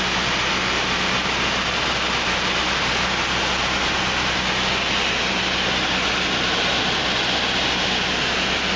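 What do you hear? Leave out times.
Cessna 172's piston engine and propeller droning steadily in the cockpit under a loud rush of airflow noise, on approach to landing.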